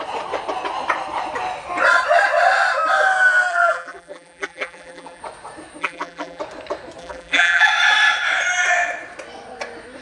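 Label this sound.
rooster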